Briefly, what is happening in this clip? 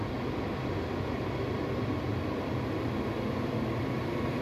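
Taiwan Railway electric locomotive E504, a Toshiba-built E500 class, starting a six-car push-pull train: its VVVF traction inverter whines in several tones that climb slowly in pitch as it gathers speed. Under the whine is a steady rumble of the motors and wheels, growing louder as the locomotive draws near.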